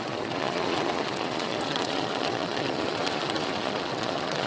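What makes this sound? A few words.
rainstorm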